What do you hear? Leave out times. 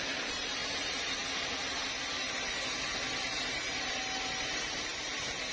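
Band sawmill cutting lengthwise through a large timber: a loud, steady noise of the blade in the wood and the mill running, with no letup.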